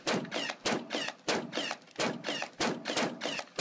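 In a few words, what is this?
rifle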